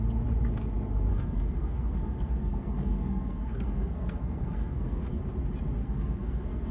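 Mouth sounds of chewing a spicy chicken nugget, faint and scattered, over a steady low vehicle rumble.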